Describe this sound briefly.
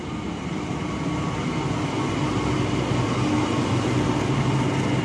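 Diesel-hauled passenger train (a CC 206 diesel-electric locomotive with its coaches) running past the platform.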